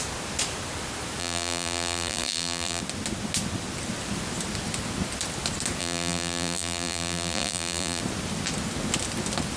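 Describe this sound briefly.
Wood campfire crackling: scattered, irregular sharp pops and snaps.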